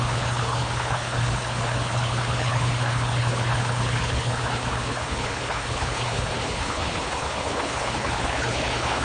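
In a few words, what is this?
car engine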